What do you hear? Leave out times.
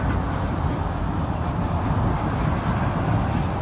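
Wind buffeting the microphone, a rough steady low rumble, over the sound of a string of railroad flatcars rolling slowly past.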